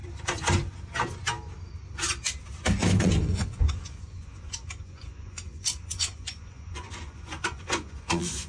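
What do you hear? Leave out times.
Sheet metal handled and bent by hand: scattered knocks, clanks and rubbing of the thin metal.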